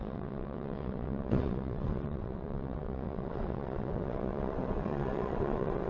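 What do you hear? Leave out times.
New York City subway train running along the platform, its wheels rumbling on the rails under a whine that rises in pitch early on, as when the train is pulling out.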